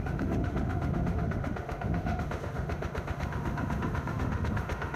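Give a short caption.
Kubota RT140 Plus single-cylinder diesel engine on a walking tractor running steadily under load while pulling a plow through the soil.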